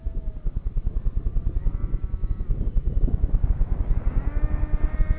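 Strong wind buffeting the microphone, over the electric motor and propeller of a radio-controlled seaplane: the whine rises about one and a half seconds in and drops back, then spins up again to a steady high whine near the end as the plane is throttled up on the snow.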